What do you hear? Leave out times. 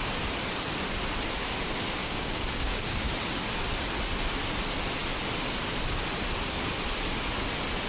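Mountain stream water rushing steadily over rocks, an unbroken hiss that holds at the same level throughout.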